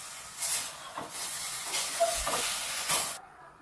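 Chicken pieces and spices cooking in a steel pot without oil, giving a soft, steady hiss, with a couple of brief knocks. The hiss cuts off suddenly shortly before the end.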